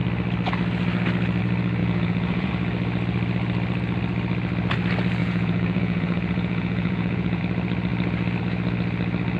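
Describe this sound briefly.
An engine running steadily at one constant speed, with the rush of fast-flowing seawater under it.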